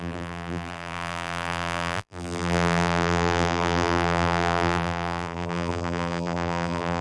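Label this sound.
traffic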